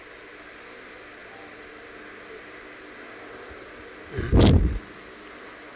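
A steady low hiss of background noise, broken about four and a half seconds in by one loud, muffled thump lasting about half a second.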